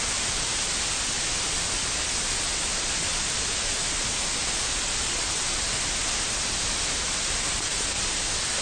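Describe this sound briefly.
Steady hiss of a microphone preamp's noise floor, fed through an XLR cable terminated with a dummy resistor instead of a microphone and turned up in gain. No hum or buzz breaks through from the power adapters around it.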